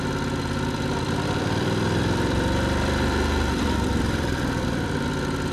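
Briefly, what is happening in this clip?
BMW F900R's parallel-twin engine and exhaust at low speed. It rises in revs a few times and holds a steady low-rev beat in the stretches between.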